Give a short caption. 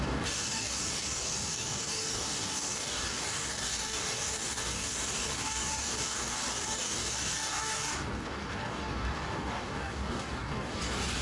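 Belt-driven circular sawmill running.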